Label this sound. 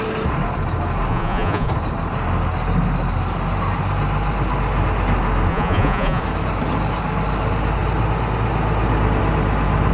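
dump truck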